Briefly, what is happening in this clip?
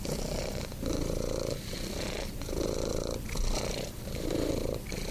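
A cat purring steadily.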